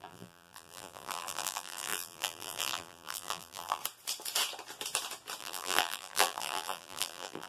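Foil wrapper of a Pokémon booster pack crinkling as it is handled, a quiet, dense run of small crackles starting about half a second in.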